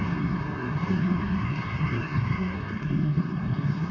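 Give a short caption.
Claas Jaguar 880 self-propelled forage harvester running under load while chopping grass silage and blowing it into a trailer alongside.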